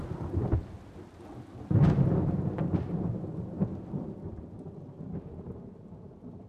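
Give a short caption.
Thunder over steady rain.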